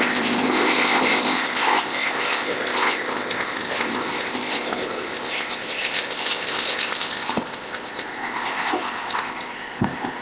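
Water poured from a plastic bucket into a portable petrol water pump to prime it, a steady trickle and splash that thins out about two-thirds of the way in. A few sharp knocks follow near the end.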